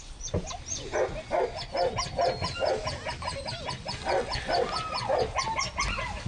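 A puppy yelping and whimpering over and over, short cries about two or three a second.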